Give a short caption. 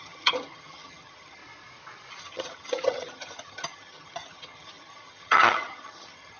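Sliced onions going into a non-stick pan of oil. There is a sharp click.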